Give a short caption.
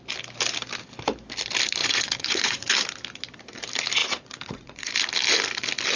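Foil trading-card pack wrappers crinkling and tearing as packs are ripped open and cards handled, in irregular bursts.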